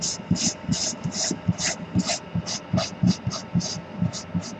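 Eraser rubbing back and forth on paper in quick strokes, about three a second, scrubbing out light pencil construction marks.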